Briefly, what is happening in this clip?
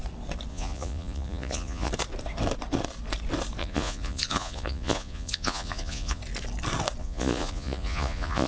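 Close-miked biting and chewing of soft, powdery ice coated in matcha powder: dense, rapid crunching crackles that keep going throughout.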